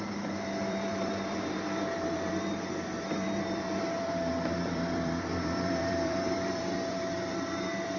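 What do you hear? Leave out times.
Shark Navigator upright vacuum cleaner running steadily, a motor whine of a few steady pitches over the rush of suction, as it is pushed over thick shag carpet.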